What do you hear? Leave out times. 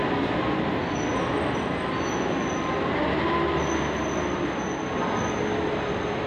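Loaded trucks driving down a ferry's steel-grated vehicle ramp: a steady heavy rumble of engines and tyres on steel, with several high squeals that come and go.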